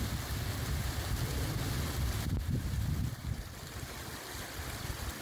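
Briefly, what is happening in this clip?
Small waterfall splashing steadily down a rock face into a stony pool, an even rushing hiss of falling water.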